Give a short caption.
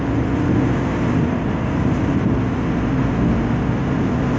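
Road noise from a moving vehicle: a steady rumble of tyres and engine with some wind.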